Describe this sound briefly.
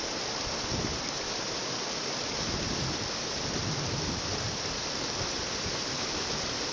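Inflow water rushing and churning over rocks and a fallen branch as it pours into a reservoir: a steady, even hiss of white water.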